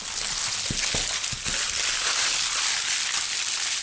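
Empty foil trading-card pack wrappers crinkling and rustling as they are scooped up by hand and cleared off the table, with a few dull knocks between one and two seconds in.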